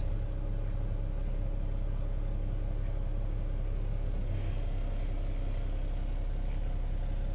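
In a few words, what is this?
truck engine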